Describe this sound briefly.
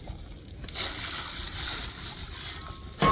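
Steel shovel scraping and scooping wet cement mix in a metal wheelbarrow.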